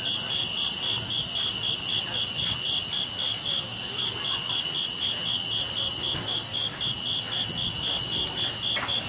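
Night insect chorus, crickets or katydids calling: a steady high chirring that pulses about five times a second over a continuous high whine.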